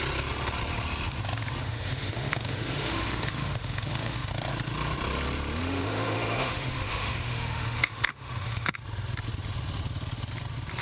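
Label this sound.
dirt bike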